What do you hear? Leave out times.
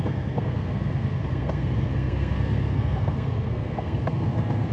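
Interior sound of a NABI 416.15 transit bus under way: its Cummins ISL9 straight-six diesel runs with a steady low rumble, over frequent small rattles and clicks from the body and fittings.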